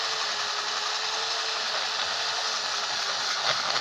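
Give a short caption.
Small electric motor of a facial-cleansing brush converted into a mini sander, whining steadily on its high-speed setting while its head rubs against a stained wooden block, over a steady scratchy hiss of sanding. The whine's pitch sags briefly now and then as pressing harder loads the weak little motor.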